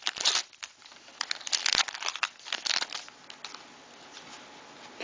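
Foil trading-card pack wrapper crinkling as it is peeled open and the cards are pulled out. It is a run of irregular crackles that dies down about two-thirds of the way through.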